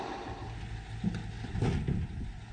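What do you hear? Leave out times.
An engine running steadily with a low hum, joined by a few short sharp knocks.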